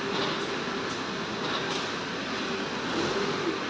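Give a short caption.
Komatsu FD70 diesel forklift running under load, its engine note rising and falling repeatedly as it manoeuvres and lifts. A few sharp metallic clanks sound now and then over steady factory machinery noise.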